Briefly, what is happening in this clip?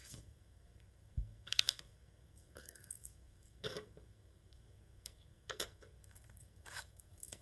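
Small metal rhinestone charms clicking and clinking as they are handled and set down: scattered light clicks at uneven intervals.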